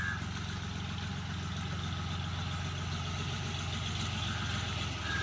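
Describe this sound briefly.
Diesel tractor engines running steadily.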